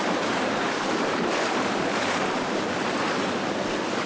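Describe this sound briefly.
Fast, choppy canal water rushing and splashing, with wind on the microphone; the rush swells briefly now and then.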